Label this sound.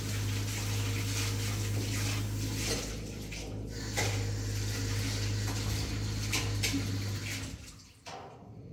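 water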